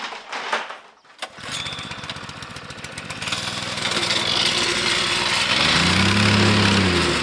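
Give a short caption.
Knocks and clatter of heavy electric motors and metal signs being lifted and set down on a concrete shop floor.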